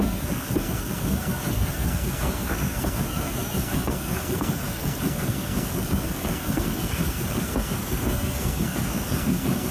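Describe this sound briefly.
Steam-hauled train running along the line, heard from an open carriage window: a continuous low rumble of wheels on rail with a steady hiss, and occasional sharp clicks from the wheels over the track.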